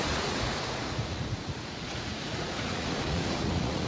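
Small sea waves washing onto a sandy beach, a continuous surf wash, with wind buffeting the microphone in a low rumble.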